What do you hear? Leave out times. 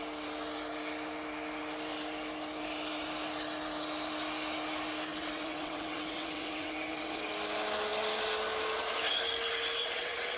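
Jet airliner engine noise from an Airbus A320-family jet on the runway.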